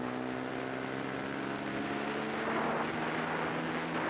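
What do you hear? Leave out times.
Onboard sound of a 125 cc four-stroke racing motorcycle engine at racing speed.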